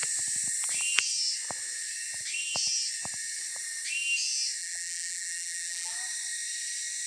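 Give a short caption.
Rainforest insect chorus, a steady high hiss.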